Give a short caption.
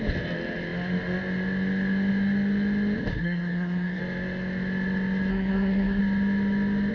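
Abarth race car's engine under full-throttle acceleration, heard from inside the cockpit. It climbs in pitch through the gears.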